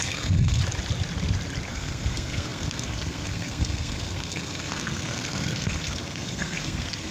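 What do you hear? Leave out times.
Shallow runoff water trickling and running over a gravel road, a faint steady hiss.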